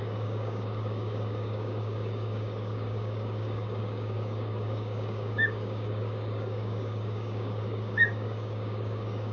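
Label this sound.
osprey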